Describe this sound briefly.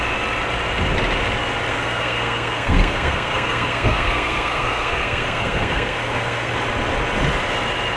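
Fishing boat's engine running steadily.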